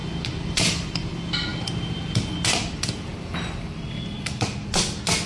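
Mallet striking the cylinder head of a TVS Victor engine to knock a tight part free. A few single blows come at uneven intervals, then a quicker run of blows near the end.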